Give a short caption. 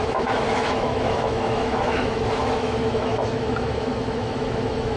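Baseball trading cards handled and set down on a table.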